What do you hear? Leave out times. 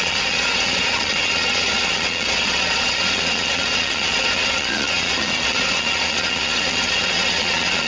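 Vertical milling machine running steadily, taking a light cut on a connecting rod.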